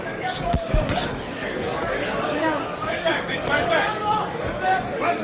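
Crowd and corner voices calling out around a boxing ring, with one sharp smack of a punch landing about half a second in.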